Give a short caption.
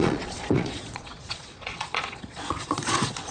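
Two border collies chewing and gnawing a large raw meaty bone: irregular sharp cracks and scrapes of teeth on bone and tearing of meat.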